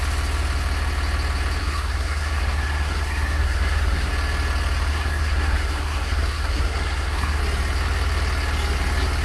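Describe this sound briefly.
Mercedes-Benz MBE900 6.4-litre diesel engine of a Sterling Acterra truck idling steadily while the Pac-Mac grapple loader's hydraulics are worked.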